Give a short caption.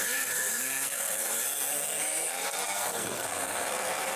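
Several small two-stroke moped engines buzzing and revving, their pitch swinging up and down as the riders open and close the throttle.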